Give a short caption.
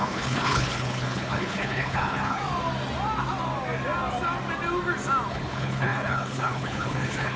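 Diesel engines of several combine harvesters running steadily at a demolition derby, a constant low drone, with crowd voices chattering over it.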